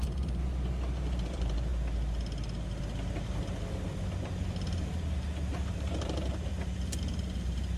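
Volkswagen Fusca's air-cooled flat-four engine running steadily at low revs in slow traffic, heard from inside the cabin, with light intermittent ticking over the engine hum.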